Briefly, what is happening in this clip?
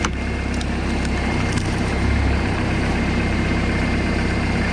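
Tractor engine running steadily to power a homemade hydraulic log splitter, its low note shifting up and down a few times. Logs crack and split sharply under the wedge several times.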